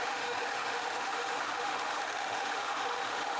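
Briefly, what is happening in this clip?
Electric scroll saw running, its reciprocating blade cutting a pattern in a small piece of wood, a steady mechanical buzz with a hum.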